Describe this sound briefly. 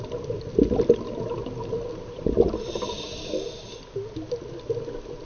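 Scuba regulator breathing heard underwater.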